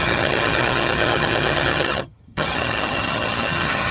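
Cordless drill motor driving a homemade electric helm steering linkage, running steadily with a faint whine. It stops about two seconds in and starts again half a second later.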